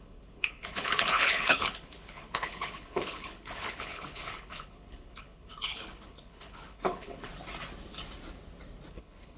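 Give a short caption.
Spoon clinking against a bowl and chewing while eating bakso meatball soup.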